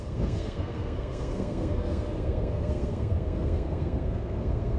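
Low, steady rumble of a passing train, swelling about half a second in and then holding, with a faint steady whine above it.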